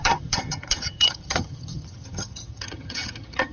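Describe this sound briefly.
Ratchet wrench clicking in quick runs while undoing the bolts on a scooter's rear shock absorbers, with scattered knocks of metal parts being handled in between.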